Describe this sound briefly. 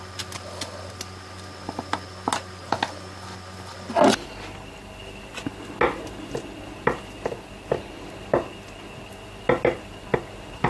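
A plastic spatula spreading cream over ladyfingers in a dish: scattered light clicks and taps of the spatula against the dish.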